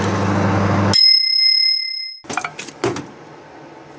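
Microwave oven running with a steady low hum that stops about a second in, as the oven gives one long high-pitched beep to signal the end of heating. A few clicks and clunks follow as the door is opened and the paper snack cup is taken out.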